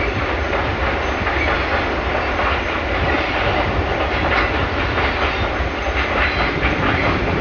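Train rolling past with its wheels clicking over the rail joints; the clicks come through more clearly in the second half over a steady rumble.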